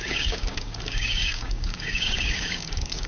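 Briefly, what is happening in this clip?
Low rumble of wind on the microphone.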